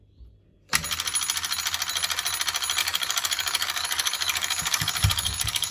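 Toy intruder alarm robot set off by the door opening: its electric alarm bell starts suddenly about a second in and rings loudly and continuously as a very fast, even metallic rattle. A click comes just before, as the door handle is pressed.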